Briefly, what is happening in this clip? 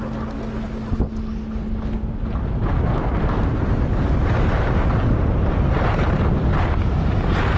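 Skiing fast down a steep piste.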